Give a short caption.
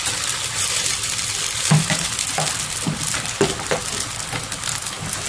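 Wheat dosa batter sizzling as it hits a hot oiled dosa pan and is spread with a steel ladle.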